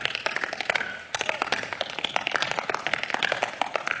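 Tap shoes striking a stage floor in fast, dense tap-dance footwork, with a brief lull about a second in before the rapid taps resume.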